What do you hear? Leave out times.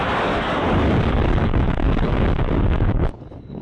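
Ship-launched missiles firing from a warship: a loud rushing blast of rocket exhaust.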